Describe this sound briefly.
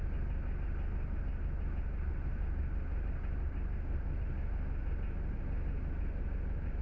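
Car heater blower fan running at high speed: a loud, steady rush of air with a low rumble.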